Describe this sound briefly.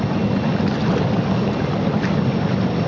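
Bubble-type fish and meat washing machine running: water churning and bubbling steadily in its stainless steel tank as air is blown through it. A faint high tone comes and goes.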